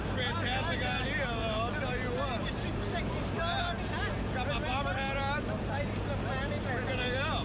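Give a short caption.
Steady drone of the jump plane's engine and propeller heard inside the cabin during the climb.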